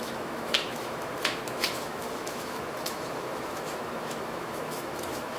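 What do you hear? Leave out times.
Scissors snipping through folded paper.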